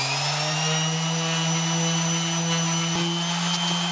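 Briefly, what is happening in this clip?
An electric detail sander spins up and runs steadily against rusty sheet metal.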